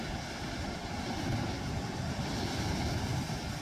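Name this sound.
sea waves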